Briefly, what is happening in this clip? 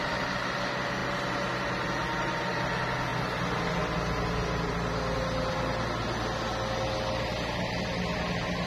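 Truck-mounted concrete boom pump running steadily under load, its engine holding a droning note with a few steady tones.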